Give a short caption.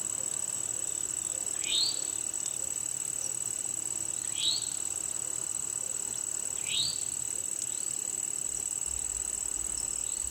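Evening insect chorus: a steady high-pitched drone.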